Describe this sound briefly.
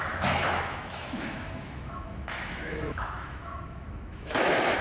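Table tennis ball clicking back and forth off paddles and the table in a rally.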